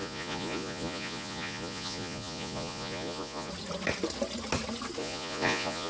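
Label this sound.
knocking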